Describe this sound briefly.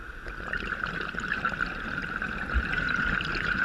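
Scuba diver breathing underwater, heard through the camera housing.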